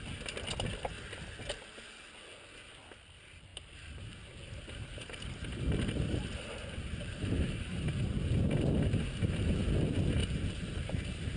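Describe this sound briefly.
Niner mountain bike descending a dirt singletrack: tyres rolling and crunching over dirt and rock.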